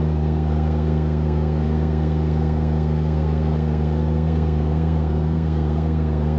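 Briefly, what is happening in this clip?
JCB Fastrac 3230 Xtra tractor's diesel engine running steadily while driving, heard close to its exhaust stack.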